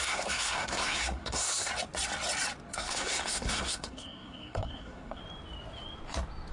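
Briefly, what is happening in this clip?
A metal utensil stirring and scraping in a metal camping pot, mixing seasoning through cooked instant noodles, in irregular bursts of scraping and clinking with single knocks against the pot.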